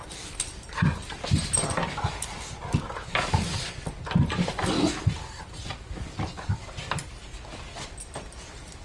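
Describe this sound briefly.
Two German shorthaired pointers, an adult and a puppy, play-fighting: scuffling and tussling with dog vocalisations and irregular sharp thumps.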